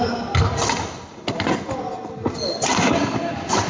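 Badminton rally: a quick series of sharp racket hits on the shuttlecock mixed with players' footfalls thudding on the sports hall floor, the heaviest impacts a little under half a second in and about two and a half seconds in.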